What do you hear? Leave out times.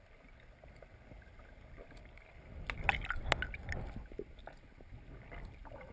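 Seawater gurgling and sloshing around a submerged handheld camera.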